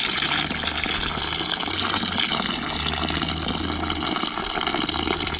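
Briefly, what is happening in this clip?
Coconut milk being strained from grated coconut into a pot: a steady trickling and splashing of liquid, over a low steady hum.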